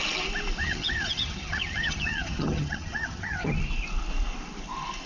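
Short, high calls that rise and fall, repeated in quick runs of two and three notes, from an animal.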